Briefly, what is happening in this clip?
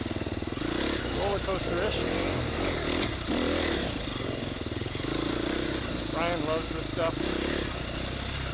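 Off-road dirt bike engine running on a rough forest trail, its revs rising and falling as the rider works the throttle, with a steady rumble of wind and knocks on the helmet-mounted microphone.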